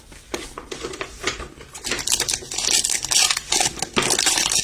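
Foil wrapper of a trading-card pack being torn open and crinkled by hand. It starts about two seconds in and gets louder toward the end.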